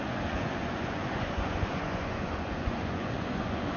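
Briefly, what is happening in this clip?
Ocean surf breaking and washing over the shallows as a steady rush of white water.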